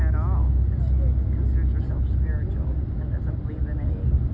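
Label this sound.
vehicle interior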